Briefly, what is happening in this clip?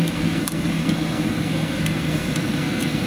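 Steady cabin noise inside a Boeing 737-800 on the ground: a low drone with a hum that sinks slightly in pitch, over an even rush of air, with a few faint clicks.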